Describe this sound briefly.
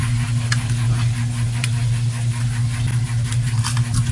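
A steady low hum with faint, scattered clicks and smacks of people eating rice and fried fish by hand.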